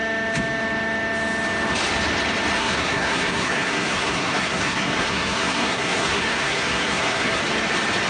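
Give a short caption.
Fully automatic horizontal hydraulic baler running: a steady machine hum with several whining tones.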